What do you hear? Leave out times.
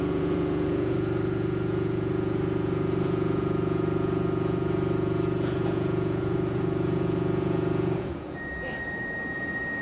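Stockholm metro C6 train standing at a platform, heard from inside the car. A falling whine as it comes to a stop, a few knocks.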